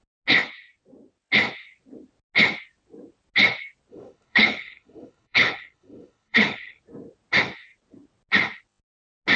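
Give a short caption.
Kapalabhati breathing.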